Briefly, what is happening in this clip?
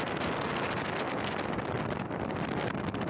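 Wind buffeting the microphone, with crackles, over the steady rush of surf breaking on the beach.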